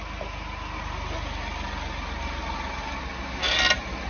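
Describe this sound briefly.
Light metallic clicking and jingling.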